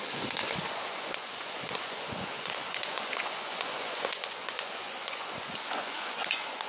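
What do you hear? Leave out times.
Wood campfire crackling, with irregular sharp pops over a faint hiss.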